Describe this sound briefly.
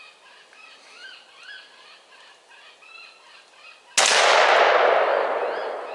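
Small birds chirping faintly in short repeated notes.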